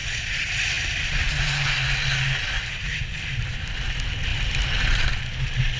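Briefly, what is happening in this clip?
Skis sliding over packed snow on a downhill run, a steady hiss, with wind rumbling on the microphone.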